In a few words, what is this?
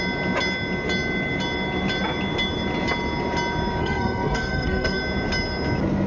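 locomotive bell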